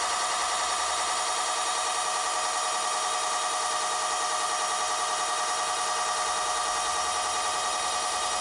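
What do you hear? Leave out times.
Small electric motor driving a model boiler feed pump, running with a steady whine as it pumps water into a gauge tube, building the pressure past 300 psi.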